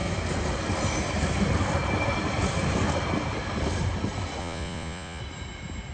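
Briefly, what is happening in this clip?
Freight train wagons rolling past on the rails: a loud, steady low rumble of wheels and running gear.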